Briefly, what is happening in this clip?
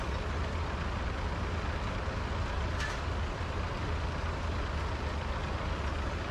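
Belt-driven circular sawmill running, with a steady low machinery rumble.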